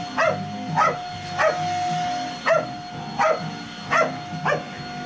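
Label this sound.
dog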